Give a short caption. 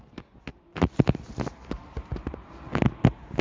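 Irregular clicks and knocks of a handheld camera being moved about, with a faint hiss between them.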